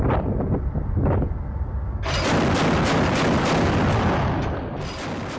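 Wind buffeting the microphone, then about two seconds in a burst of repeated shots from a ship-mounted Mk38 gun's 25 mm M242 Bushmaster chain gun, the reports echoing and fading away.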